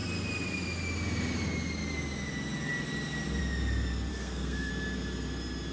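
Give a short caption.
Turbocharged Honda City i-VTEC engine running under load on a dyno during tuning, heard from inside the cabin.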